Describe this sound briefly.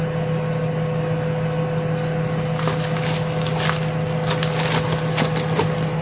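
Steady low electrical hum throughout.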